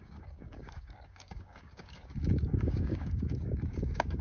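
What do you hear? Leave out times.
Arabian horse walking on a sandy, gravelly arena, its hooves clip-clopping in an uneven run of soft steps.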